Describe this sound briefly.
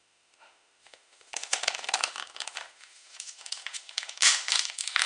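Plastic retail packet crinkling as it is handled and torn open.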